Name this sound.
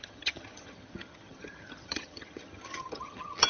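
frying food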